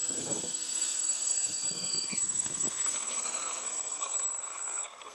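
Motor and propeller of an RC model airplane running on its takeoff roll: a steady high whine with propeller noise beneath it. The sound drops out briefly near the end.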